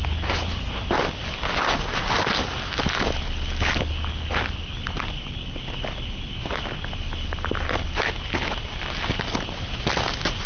Soundscapes > Other
Footsteps on Gravel Outside near lake. NSW, Australia
Outside, Gravel, Footsteps